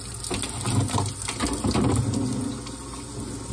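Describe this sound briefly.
Kitchen tap running over a cabbage wedge that is being rinsed by hand, the water splashing off the leaves.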